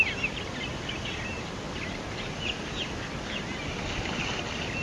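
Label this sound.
bird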